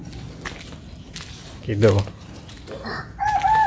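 A rooster crowing: one drawn-out, slightly wavering crow that begins about three seconds in and carries on past the end.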